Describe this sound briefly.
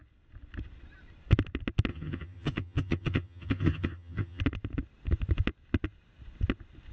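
Irregular sharp knocks and rattles in quick clusters, loud over a faint steady hiss, from a bicycle and its mounted action camera jolting over rough pavement.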